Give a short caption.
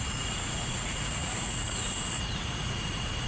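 Insects trilling steadily, several unbroken high-pitched tones sounding at once, with a few faint short chirps over them.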